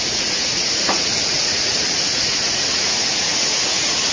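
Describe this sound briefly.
Waterfall in heavy flow.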